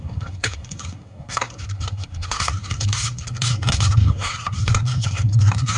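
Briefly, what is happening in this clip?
A sheet of origami paper handled and folded by hand: rustling and sliding of the paper, with many crisp clicks as creases are pressed flat, over a low steady hum.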